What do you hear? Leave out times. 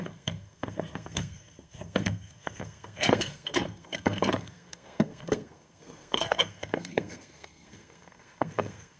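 A removed VW Golf rear brake caliper being handled and tipped over on a wooden floor: irregular knocks, clinks and scrapes of metal on wood and metal on metal.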